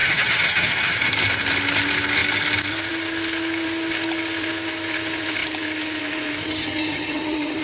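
Havells juicer mixer grinder's motor running at speed, grinding whole dried turmeric root in its stainless-steel jar: a loud motor whine over the hiss of the hard pieces being crushed. The motor's pitch climbs over the first few seconds as it comes up to speed, then holds steady.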